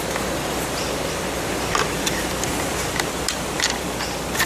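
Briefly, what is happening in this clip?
Small screwdriver prying at the seam of a cheap plastic walkie-talkie's battery cover.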